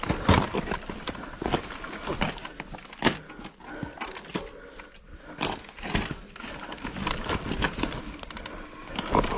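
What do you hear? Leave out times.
Mountain bike rolling over rough, rocky trail ground.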